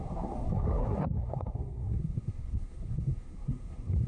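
Muffled sound from a camera held under the sea surface: irregular low thumps and rumble of water moving against its waterproof housing. A hiss in the first second cuts off suddenly, and a few small clicks come near the end.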